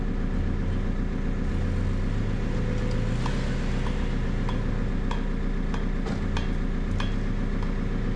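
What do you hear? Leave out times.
JCB 3CX backhoe loader's diesel engine running steadily at an even speed.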